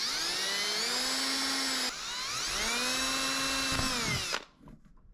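Power drill boring marker holes in the shuttle's HDPE plastic: the motor winds up in pitch and holds, cuts out briefly a little over one and a half seconds in, winds up again, then winds down and stops near the end.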